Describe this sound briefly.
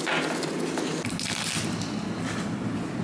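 Canon ink-tank inkjet printer feeding and printing a page.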